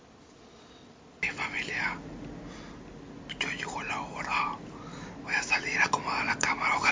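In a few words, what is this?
whisper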